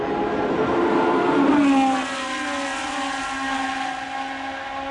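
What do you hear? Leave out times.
Racing car engine at high revs, growing louder as it approaches.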